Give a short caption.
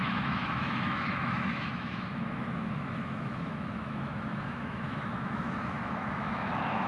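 Claas Jaguar 970 forage harvester at full working revs, its V12 engine, cutterhead and blower running steadily as it chops grass and blows it into a trailer.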